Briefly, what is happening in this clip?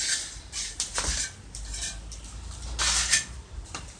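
Pointed steel trowel scraping and tapping on wet cement mortar in short, irregular strokes.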